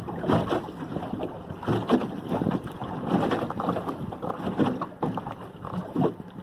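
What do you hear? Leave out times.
Wind buffeting the microphone aboard a small outboard-powered skiff under way.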